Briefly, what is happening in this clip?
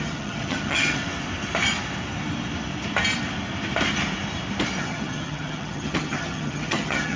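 Pakistan Railways passenger coaches of the departing Jaffer Express rolling past, their wheels giving irregular sharp clacks over the rail joints over a steady rumble.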